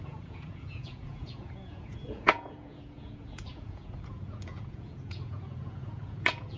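Yardlong beans snapped into short pieces by hand: sharp, crisp snaps, two loud ones about four seconds apart with fainter ones between.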